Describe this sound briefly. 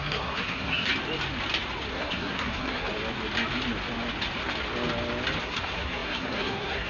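Outdoor football-pitch ambience with distant voices and several short, low held cooing tones.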